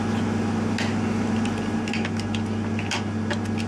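Small, sparse clicks and ticks of a screwdriver turning a screw through a plastic trail-camera backing plate into the camera body, the sharpest about a second in and about three seconds in, over a steady low hum.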